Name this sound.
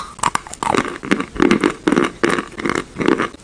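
chalk eating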